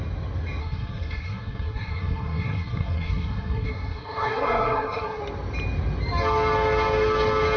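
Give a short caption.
A freight train's diesel locomotive sounding its air horn for grade crossings.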